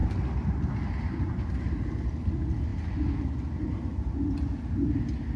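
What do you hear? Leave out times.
Steady low rumble of microphone handling noise while a horse moves about a sand arena.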